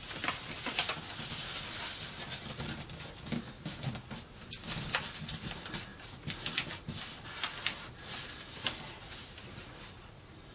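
A sheet of paper rustling and crackling as it is folded by hand and the crease pressed flat, with irregular sharp crinkles; it dies down about a second before the end.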